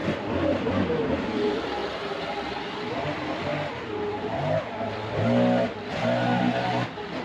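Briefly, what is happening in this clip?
Gas-powered leaf blower running over a loud rush of air. The engine drops off full throttle and comes back several times.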